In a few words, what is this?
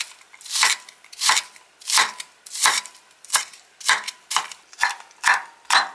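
knife chopping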